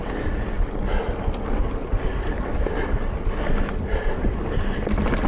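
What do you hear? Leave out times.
Mountain bike rolling along dirt singletrack: wind buffeting the handlebar-mounted microphone over the tyres' rumble on the trail.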